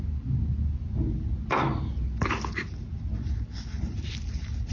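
Small cardboard box and plastic tray handled in an unboxing: one sharp knock about one and a half seconds in, then faint rustling and light clicks as a white USB charging cable is lifted out of the box.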